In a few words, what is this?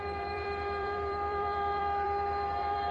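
train horn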